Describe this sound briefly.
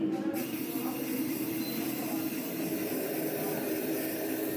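Aerosol hair spray can hissing as it is sprayed over a charcoal drawing as a fixative.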